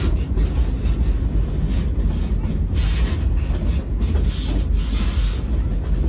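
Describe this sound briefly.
Narrow-gauge railroad passenger car rolling along the track, heard from on board: a steady low rumble with irregular clicks and clatter from the wheels and rails.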